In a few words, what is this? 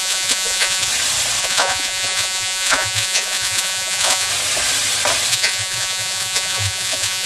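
frying pan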